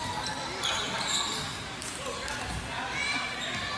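A basketball bouncing on a hardwood gym floor, with short high-pitched sneaker squeaks as players run, echoing in a large hall.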